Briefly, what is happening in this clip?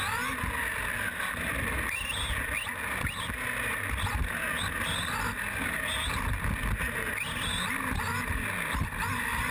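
Radio-controlled off-road buggy's motor and drivetrain whining from on board, the pitch gliding up and down with the throttle through a lap. Knocks and rattles come through the chassis, with a few sharp loud bangs as it lands jumps and hits the track.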